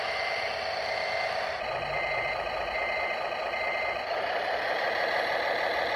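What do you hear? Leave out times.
Radio-controlled model New Holland tractor driving.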